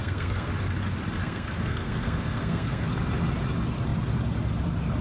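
Steady low engine rumble of show cars driving slowly past: a lowered GMC pickup, then an Avanti coupe.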